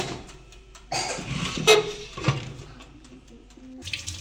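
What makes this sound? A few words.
water tap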